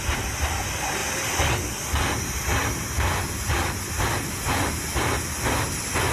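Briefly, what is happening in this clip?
Jet engine of a jet-powered fire truck running steadily and loud.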